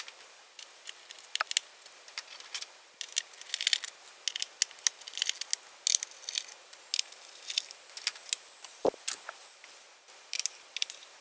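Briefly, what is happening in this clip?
Irregular light clicks, taps and scrapes of small-parts disassembly: a small screwdriver backing out screws, and the plastic lens optics and metal parts of an LED aquarium light being handled and set down.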